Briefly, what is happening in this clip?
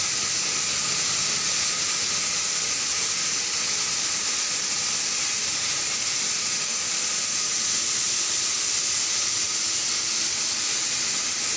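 Flour mill machinery running: a steady, loud, unchanging hiss of air and machine noise.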